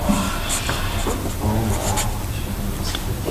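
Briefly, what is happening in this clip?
Felt-tip marker strokes scratching across paper as words are hand-written, in short uneven strokes.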